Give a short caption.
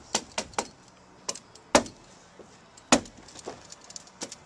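Irregular series of sharp clicks and knocks, about a dozen, from hand-tool work fastening and fitting Trex RainEscape plastic drainage membrane over deck joists.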